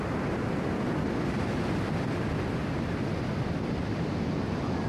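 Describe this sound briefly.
Steady rush of ocean surf breaking on the shore, mixed with wind noise on the microphone.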